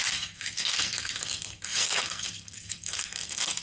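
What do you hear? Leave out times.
Dry papery onion skin crackling and tearing as it is peeled off a yellow onion with a kitchen knife, in a string of short, irregular rustles.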